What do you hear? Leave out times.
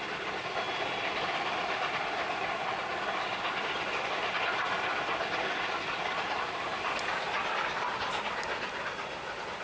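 Distant narrow-gauge steam locomotives working hard upgrade with a long freight train, their exhaust carrying as a steady dense chuffing that swells louder and fades back several times.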